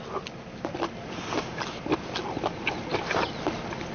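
Close-up chewing of crisp food: irregular crunches and wet clicks, picked up by a clip-on microphone at the collar.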